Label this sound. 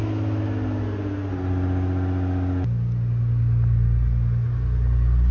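car engine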